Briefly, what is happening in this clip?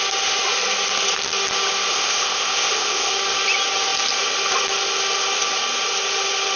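Steady faint hiss and hum, with scattered sharp clicks and taps from pen, marker and paper being handled.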